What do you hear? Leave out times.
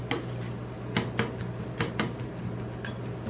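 Two metal spatulas chopping chocolate into ice cream base on a stainless steel rolled-ice-cream cold plate: irregular sharp metallic taps and scrapes of blade on steel, over a steady low hum.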